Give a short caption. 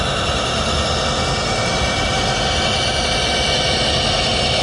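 HO-scale Bachmann ALC-42 Charger model locomotive running on its track, its sound decoder playing a steady diesel-engine drone through the model's small speaker.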